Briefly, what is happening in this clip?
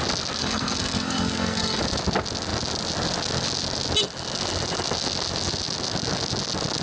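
Motorcycle ride in city traffic heard from a camera on the moving bike: a steady low engine drone under continuous wind rush on the microphone, with a few sharp clicks.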